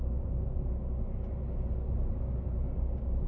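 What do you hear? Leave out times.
Truck engine and road noise heard from inside the cab while driving: a steady low drone.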